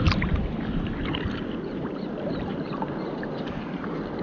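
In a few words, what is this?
waves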